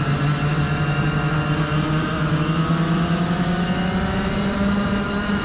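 Racing kart engine under full acceleration out of a corner, heard from the driver's helmet, its note climbing steadily as speed builds.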